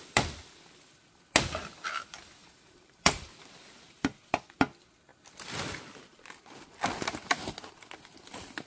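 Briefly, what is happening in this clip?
Irregular sharp knocks, snaps and cutting sounds, like hand work with a blade on wood or stalks.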